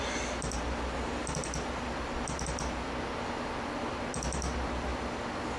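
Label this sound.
computer mouse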